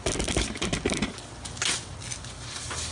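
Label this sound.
clicking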